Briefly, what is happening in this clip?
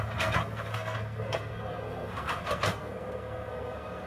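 Hydraulic excavator's diesel engine running steadily under work.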